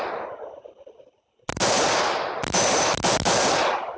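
AR-15 rifle in .223 Wylde with a muzzle brake being fired semi-automatic: the echo of one shot dies away, then after a pause a quick string of sharp shots rings out about two seconds in and fades near the end.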